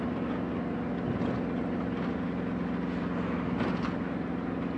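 Steady drone of a moving road vehicle heard from on board: engine hum with two steady low tones under a rush of tyre and road noise. A short knock about four seconds in, as the tyres run over a joint across the road.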